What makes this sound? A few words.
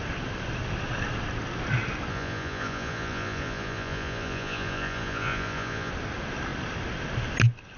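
river water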